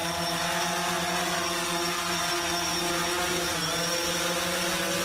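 Multirotor agricultural spray drone's propellers humming faintly at a steady pitch. The pitch dips briefly about three and a half seconds in.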